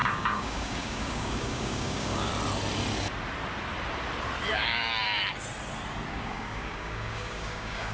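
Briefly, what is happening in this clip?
Steady roadside traffic noise from passing cars.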